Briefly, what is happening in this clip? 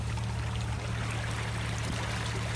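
Steady low engine hum, with seawater washing and trickling among shoreline rocks.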